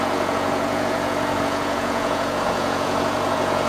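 Steady running of diesel freight locomotives out of view, shoving a cut of freight cars slowly, heard as an even hum with several steady tones.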